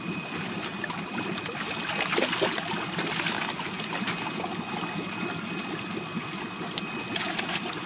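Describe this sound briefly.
Shallow tank water splashing and sloshing as koi thrash and are scooped up in plastic bags, with many short splashes over a steady trickle of water running into the tank.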